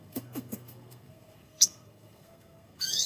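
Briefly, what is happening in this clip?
Sunbird (sogon) calling.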